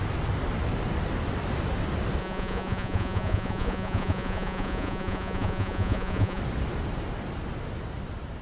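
Steady rushing of a rocky river's rapids and small waterfall, an even roar of water that fades out over the last few seconds.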